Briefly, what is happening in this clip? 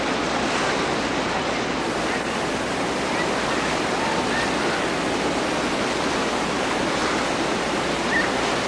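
Steady rush of whitewater rapids.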